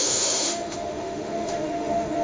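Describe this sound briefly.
Toilet paper rewinding production line running steadily: a machine hum with several steady tones, and sharp clicks now and then.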